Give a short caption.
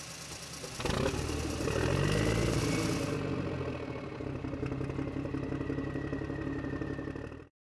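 Motor vehicle engine running steadily.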